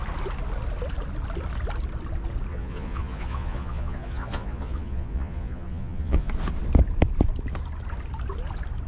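Small waves lapping and trickling among the shoreline rocks, a steady watery wash, with a few louder low rumbles and knocks about six and a half to seven and a half seconds in.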